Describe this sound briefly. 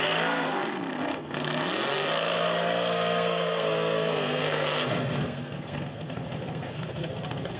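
Modified gasoline engine of a Ford F-series pulling truck held at high revs under full throttle while it drags a weight-transfer sled.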